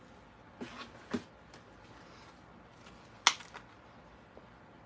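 Small objects being handled: a few light clicks and knocks as items are picked up and turned over, the sharpest about three seconds in.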